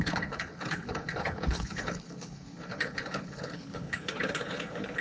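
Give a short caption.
Irregular clicks, rattles and scrapes as the Camco Secure Step's adjustable support stand is set onto gravel under an RV's bottom entry step and turned by hand to raise it against the step.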